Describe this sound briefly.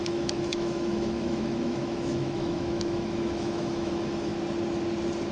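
Inside a moving trolleybus: a steady, constant-pitched electric hum over the rumble of the ride.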